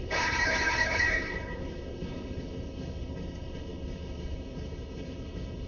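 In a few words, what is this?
horn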